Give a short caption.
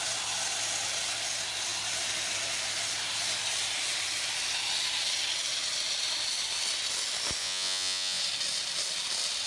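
Semi-automatic gum tape slitting and rewinding machine running at speed: a steady, even hiss and whir of clear tape unwinding from the jumbo roll and winding onto the rolls on its two rewind shafts, over a low motor hum.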